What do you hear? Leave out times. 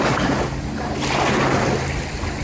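Wind and small waves lapping on the shore.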